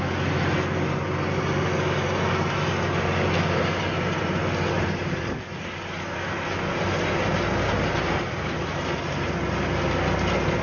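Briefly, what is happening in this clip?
Large four-track tractor's diesel engine running steadily under load while pulling a disc tillage implement.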